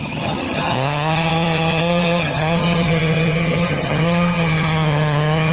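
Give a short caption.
Two-stroke Stihl chainsaw cutting into a mahogany trunk, revving up and down in repeated bursts.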